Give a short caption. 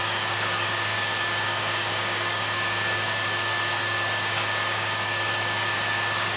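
Well-drilling rig running steadily as it drills the bore: a continuous, even machine drone with a steady high whine on top.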